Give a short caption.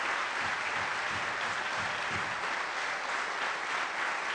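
A large audience applauding steadily and without letting up.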